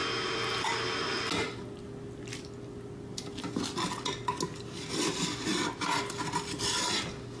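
Metal spoon scraping and knocking against the inside of a stainless steel stockpot while scooping out thick pasta: scattered clinks and scrapes, with a sharp clank about a second in and a busier run of knocks in the second half. A brief falling squeak comes near the start.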